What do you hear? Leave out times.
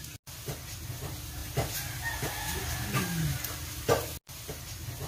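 Chickens clucking faintly in the background, with a few sharp clicks now and then.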